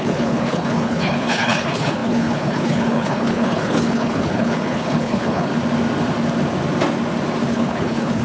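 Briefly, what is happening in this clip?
Steady mechanical drone of kitchen ventilation with a constant low hum, and a few light clicks of lobster tail shells being handled on a cutting board.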